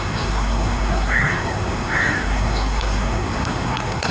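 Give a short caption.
Crows cawing in the distance, short harsh calls mostly in pairs, several times over, above a faint steady high whine. A few sharp clicks.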